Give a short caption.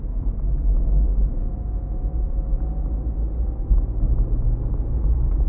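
Car driving slowly in traffic, heard from inside the cabin: a steady low engine and tyre rumble that swells a little at times.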